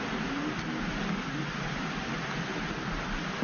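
Steady rush of running water from a pond's outflow into a creek.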